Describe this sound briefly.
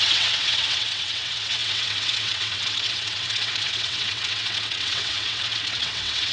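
Nishasta (wheat-starch) batter sizzling and bubbling in a hot pan.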